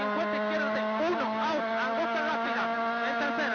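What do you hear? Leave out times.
Rally car engine at high, steady revs heard from inside the cabin at full speed on gravel.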